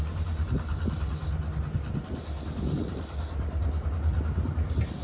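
Diesel locomotive engine running with a steady, low rumble as the train approaches.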